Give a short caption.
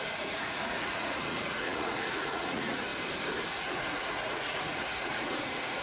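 Pressure-washer jet spraying water against a tractor's seat and sheet-metal bodywork: a steady, loud hiss.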